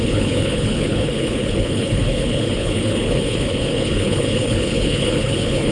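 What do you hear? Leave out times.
Steady rush of air around a Mini Nimbus sailplane's canopy and fuselage, heard from inside the cockpit in gliding flight.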